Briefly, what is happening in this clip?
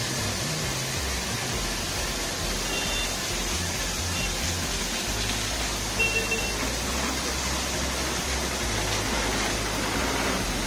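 Pressure washer running with its foam cannon spraying snow foam, a steady even hiss.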